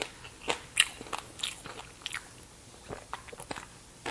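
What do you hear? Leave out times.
Crackling skin of oven-baked pork belly being bitten and chewed close to the microphone: a dense run of sharp, irregular crunches between the chewing.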